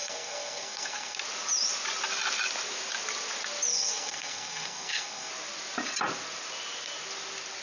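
Knife blade scraping and clicking against a raw oyster shell as it is pried open at the hinge, with one loud sharp crack a little past five and a half seconds in as the shell gives. A bird repeats a short chirp about every two seconds, and insects hum faintly.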